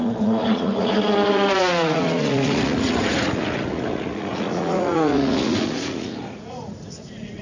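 Two Lancair Legacy propeller race planes fly past one after the other at racing speed. Each engine's drone drops in pitch as it goes by, the first about one and a half seconds in and the second about four and a half seconds in.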